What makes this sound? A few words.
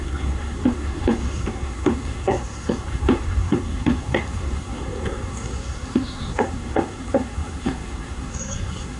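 knife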